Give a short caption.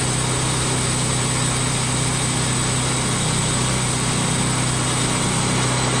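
Wood-Mizer LT40 sawmill running steadily, its band saw blade cutting a 2-inch slab from a large pecan log, with the engine humming under load.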